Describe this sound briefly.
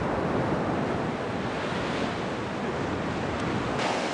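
Ocean surf washing onto a beach, with wind rumbling on the microphone.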